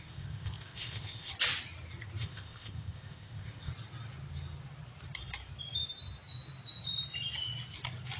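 A rabbit nibbling at leaves, with a few sharp crunching clicks and rustles, the loudest near the start. Partway through, a bird gives a short run of whistled notes that rise slightly and then fall, over a low steady rumble.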